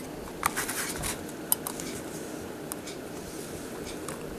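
Small push-button on/off switches on a breadboard clicking as they are pressed, several light clicks bunched about a second in and a few single ones later, over a faint steady background noise.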